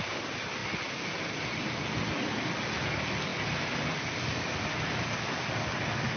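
PDQ Laserwash touchless car wash arm spraying spot-free rinse water over a vehicle: a steady hiss of spray drumming on the bodywork, with one brief louder swish near the end.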